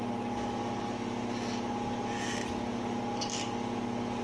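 A few faint scratchy rubs of a solvent-wet cotton swab worked inside an AR-15 bolt's firing-pin channel to clean out carbon, over a steady room hum.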